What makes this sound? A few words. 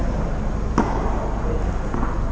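tennis ball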